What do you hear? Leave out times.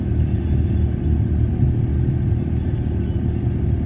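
Freight train cars rolling past in a steady low rumble, heard from inside a car's cabin.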